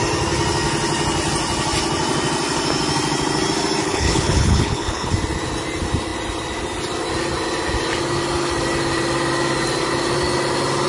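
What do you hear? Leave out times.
Truck engine sound from a radio-controlled semi truck, running steadily at low revs.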